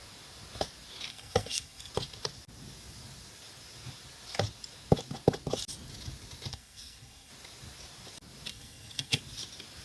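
Irregular light clicks and taps of small desk items being handled, with a quick cluster of sharper knocks about five seconds in.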